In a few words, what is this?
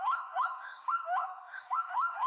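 zebra, duck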